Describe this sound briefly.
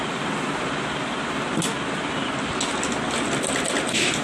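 Sewing machine running steadily, stitching a lined fabric panel onto a blouse, with several sharp clicks.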